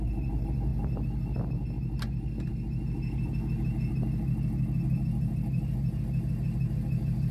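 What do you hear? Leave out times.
Supercharged 6.0 LS V8 of a 1955 Chevy step-side pickup idling steadily.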